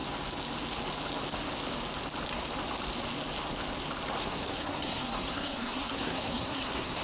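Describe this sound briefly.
Hot oil sizzling and bubbling steadily around flour-coated mashed-potato balls deep-frying in a pan, with a few light clicks of metal tongs as the balls are turned over.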